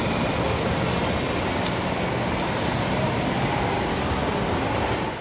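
City bus engine running as the bus drives away along the street, over steady traffic rumble. The sound dips briefly near the end.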